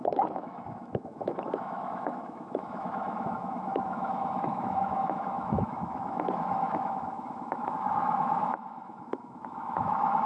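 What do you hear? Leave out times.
Underwater sound picked up by an iPhone sealed in a Lifeproof case: a steady, muffled hum of several held tones, with a few sharp knocks against the case.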